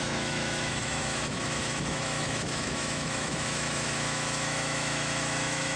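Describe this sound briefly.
Gas-engine pressure washer running steadily at constant speed while its wand sprays water onto concrete.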